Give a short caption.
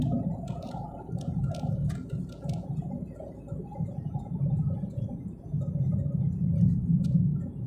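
Uneven low rumble of a car driving along a road, with scattered light clicks and rattles.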